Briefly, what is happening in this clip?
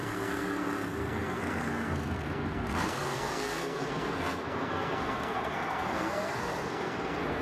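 Monster truck's supercharged V8 engine revving hard, its pitch rising and falling repeatedly as the truck is driven around the dirt floor and pulls up onto its rear wheels.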